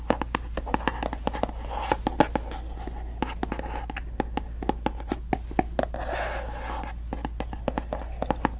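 Close, crisp tapping and scratching of hands on a small product box: many quick, irregular taps, with a couple of brief scratchy rubs.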